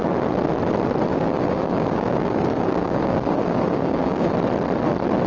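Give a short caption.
Airbus airliner's jet engines heard from the cabin during the takeoff roll.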